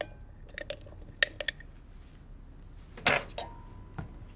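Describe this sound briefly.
A metal spoon clinking against a glass mixing bowl while chickpeas are stirred through harissa: a string of light clinks, each leaving a brief ring.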